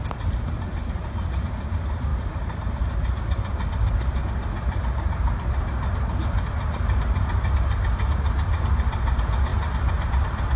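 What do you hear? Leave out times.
Pacific-type (4-6-2) live-steam ride-on scale locomotive running at a distance.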